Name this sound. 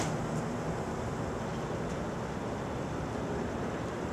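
traffic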